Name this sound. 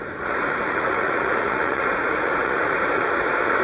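radio static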